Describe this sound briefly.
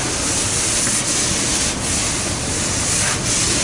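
Hand sanding of primer surfacer on a car's roof panel: continuous scratchy rubbing of abrasive paper on the sprayed primer, in back-and-forth strokes, some louder than others, to level the primer.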